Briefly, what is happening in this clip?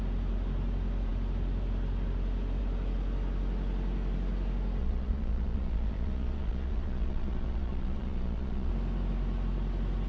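Semi-truck diesel engine idling steadily with a low, even hum.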